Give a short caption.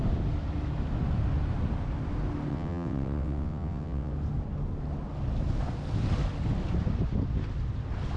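Boat engine running with water rushing alongside and wind buffeting the microphone.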